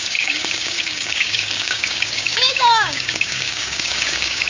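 Flour-dredged sea catfish steaks sizzling and crackling in hot oil in an aluminium caldero, with a metal spatula moving the pieces near the end. About midway comes a brief, high-pitched vocal cry that falls in pitch.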